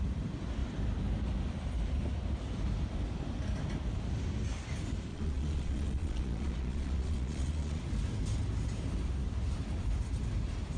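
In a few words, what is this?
freight train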